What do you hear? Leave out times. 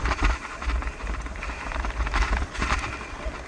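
Bike rolling fast on a muddy dirt track: wind rumbling on the microphone over the crunch of tyres on gravel and mud.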